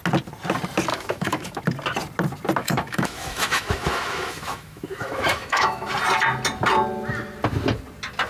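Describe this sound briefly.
Hand-handling sounds of an electrical cable being pulled and fed through: rapid rustles and clicks.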